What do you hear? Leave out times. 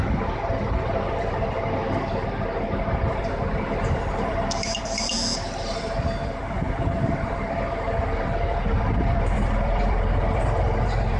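Crane engine running steadily under load while it holds a suspended precast concrete column.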